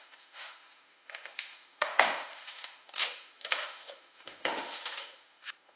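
Thin clear plastic lid of a takeaway bowl crackling and crinkling as it is pried off and handled, in a string of short bursts, loudest about two to three seconds in.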